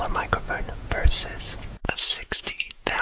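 Close, breathy whispering into a cheap handheld microphone, broken by many sharp clicks, over a low background hum. The hum stops about two seconds in and the whispering carries on cleaner.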